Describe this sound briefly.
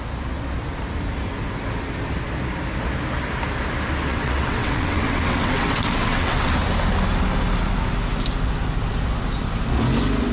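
Road traffic: a steady low rumble.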